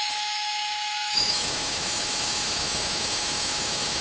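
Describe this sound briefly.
A belt grinder grinds a steel axe head with a loud steady hiss.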